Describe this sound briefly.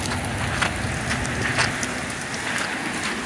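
Steady rain falling on wet pavement and the trailer, with scattered sharp drops striking close by.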